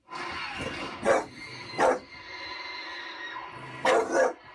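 Bulldog barking: four short single barks, the last two close together, over a steady background of television sound that cuts off abruptly near the end.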